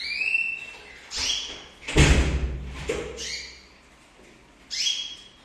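Red factor canary chicks, about 16 days old, giving short calls four times, with a loud thump a little over one and a half seconds in.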